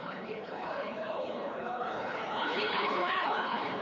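An audience talking over one another, a hubbub of many overlapping voices that grows louder as it goes.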